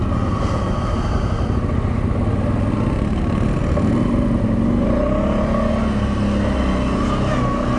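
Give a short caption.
Off-road vehicle engine driving over rough terrain, its pitch rising and falling with the throttle.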